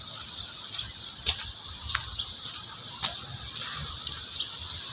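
Outdoor city-street ambience: a steady low rumble and a high hiss, with a few short sharp chirps or ticks about a second and a half, two seconds and three seconds in.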